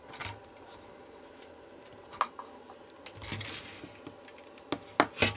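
A desoldering gun's vacuum pump runs and cuts off just after the start. Then it is quiet, with a few light clicks and taps, three of them close together near the end, as old electrolytic capacitors are pulled from the circuit board and set down on the workbench.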